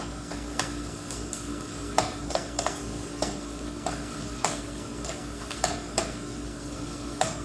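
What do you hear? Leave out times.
A metal spatula scraping and clicking against a wok as food is stirred and fried.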